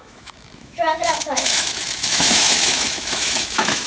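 Thin plastic shopping bag full of items crinkling and rustling as a hand grabs and handles it, with one sharp click near the end.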